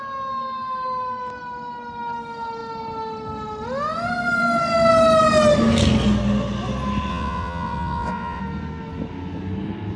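Fire engine driving past with its siren wailing. The siren's pitch slides slowly down, winds up sharply about three and a half seconds in, then falls again. The truck's engine rumble is loudest as it goes by about five and a half seconds in.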